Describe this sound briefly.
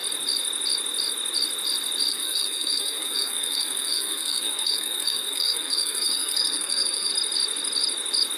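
Insects chirping in summer grassland.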